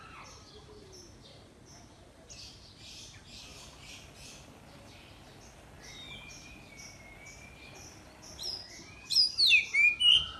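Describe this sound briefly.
Oriental magpie-robin singing in its cage.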